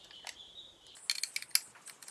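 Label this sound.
screwdriver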